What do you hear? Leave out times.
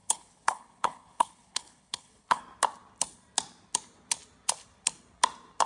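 Wooden pestle pounding red chilies and garlic in a wooden mortar.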